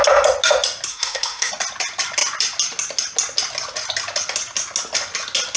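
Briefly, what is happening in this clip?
Fork beating raw eggs in a ceramic bowl.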